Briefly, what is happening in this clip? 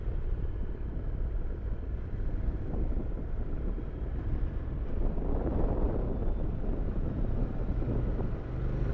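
Wind rushing over the microphone with the Honda NC750X motorcycle's parallel-twin engine running underneath at a steady cruise.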